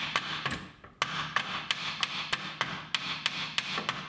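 A hammer striking the underside of a steering knuckle, about three blows a second with a brief pause about a second in, driving the knuckle up onto the bottom of the strut.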